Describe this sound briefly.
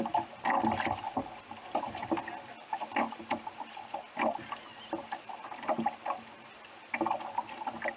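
Sea water slapping and splashing against the hull of a Hobie Adventure Island sailing kayak under way, with irregular knocks from the hull and rigging.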